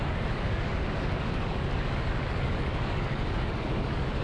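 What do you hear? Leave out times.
Steady cabin noise of a Robinson R44 helicopter in cruise flight: the drone of its Lycoming six-cylinder piston engine and rotors with rushing air, heard inside the cockpit.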